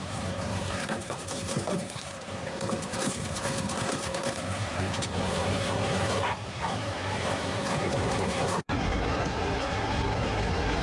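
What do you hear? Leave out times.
Liquid pouring and splashing, with abrupt changes a few times where the footage is cut.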